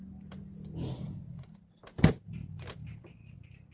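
Light clicks and knocks from a hand working a homemade wooden temperature-controller box for a pyrography pen, with one sharp click about two seconds in and a smaller one just after.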